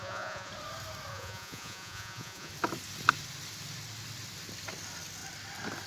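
A steady low mechanical hum, with two sharp clicks about two and a half seconds in and a couple of fainter clicks later.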